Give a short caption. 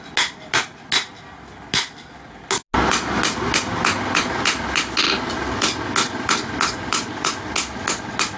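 Hand hammer beating a hot steel sword blank, cut from a motorcycle brake rotor, on a steel anvil.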